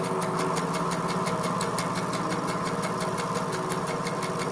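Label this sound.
drone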